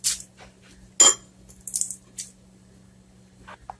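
A couple of short scrapes of a kitchen knife on charred onion skin, then one loud, sharp metallic clink about a second in as the knife is set down on the counter, followed by faint rustling.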